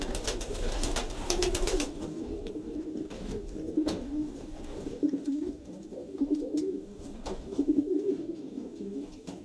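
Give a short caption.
Several racing pigeons cooing, short rising-and-falling coos overlapping one another all through: courtship cooing of birds pairing up in the breeding loft.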